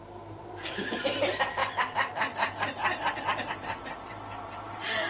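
A woman laughing: starting about half a second in, a quick run of ha-ha pulses, about four or five a second, lasting roughly three seconds, over a low steady hum.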